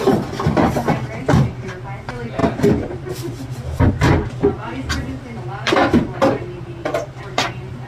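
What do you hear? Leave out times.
Irregular knocks and clatter of plastic bottles and cleaning items being picked up and set down on a bathroom vanity and wire shelf while cleaning, over a low steady hum.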